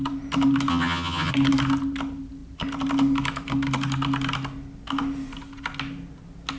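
Typing on a computer keyboard: quick runs of keystrokes for about five seconds, then a few scattered key presses.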